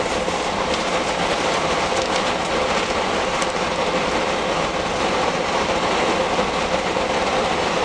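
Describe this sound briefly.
Steady interior noise of a coach driving at speed on an open road: engine and road noise heard from inside the cabin, with a faint steady tone running through it.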